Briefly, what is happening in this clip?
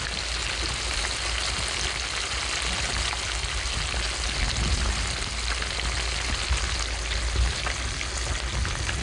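Kalbasu (black rohu) fish steaks frying in hot oil in a karahi: a steady loud sizzle with many small crackling pops.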